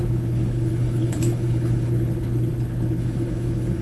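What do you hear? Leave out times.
Steady low electrical hum.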